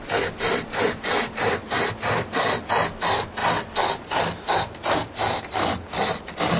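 Pocket survival chainsaw, a length of cutting chain pulled by cord handles, being drawn back and forth through a log. It makes an even rasp at about three strokes a second.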